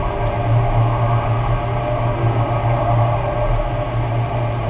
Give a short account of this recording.
the place of my constant returns...big abandoned train bridge from soviet times. it was built but, as it happens, no trains crossed the bridge. it stands like some monument of vanity. the recording was made in absolutely still day. very amplified contact microphones on metallic costructions of the bridge and electromagnetic antenna. and ghost trains appears